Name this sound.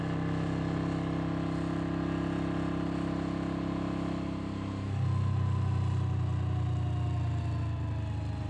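motorcycle engine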